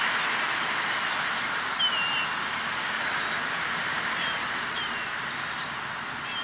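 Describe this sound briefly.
Steady hum of street traffic with a few short, sharp bird chirps.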